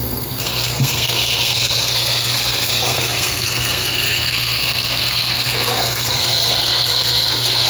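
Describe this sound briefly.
A 2212 1400kv brushless outrunner motor spinning a small plastic spur-gear reduction gearbox at high speed: a steady whirring hiss of the gears over a low hum.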